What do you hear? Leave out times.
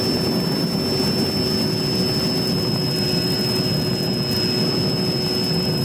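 Sunnysky 2216 1250 KV brushless electric motor spinning an APC 9x6 propeller on a Mini Talon RC plane in flight, holding steady throttle: a constant high whine over dense rushing wind noise.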